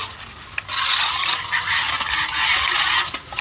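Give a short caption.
A toy RC car's small electric motor, run on a higher voltage than stock, whirring as its tyres scrape over rough concrete, in repeated bursts as it starts, stops and turns.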